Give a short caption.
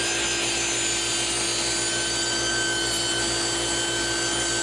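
Table saw ripping a long board with a 24-tooth rip blade: a steady running sound with a constant whine.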